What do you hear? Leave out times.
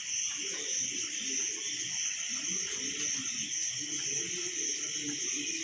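A steady high-pitched background drone with no break, under faint low murmuring that comes and goes and a few light ticks.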